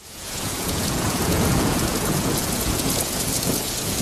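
A low, steady rumbling noise like thunder with rain. It fades in from a brief silence during the first second and holds steady.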